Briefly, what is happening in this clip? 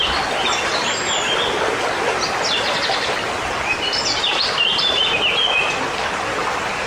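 Several small birds singing and calling in short, scattered chirps and phrases.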